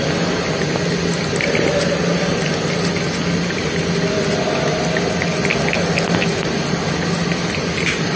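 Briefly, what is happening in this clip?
A calico cat lapping milk from a plastic cup.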